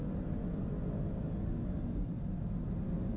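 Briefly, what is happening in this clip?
A car engine at full throttle under hard acceleration: a loud, steady, deep engine sound with no gear-change break.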